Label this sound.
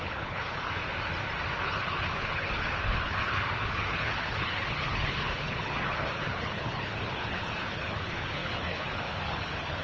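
jet engine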